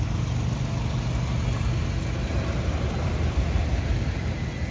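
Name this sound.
freight train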